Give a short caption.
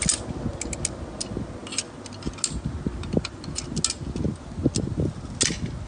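Scattered sharp clicks and light rattles of a Cobra pistol crossbow with a homemade magazine and stock being handled and readied to shoot, over low handling thumps.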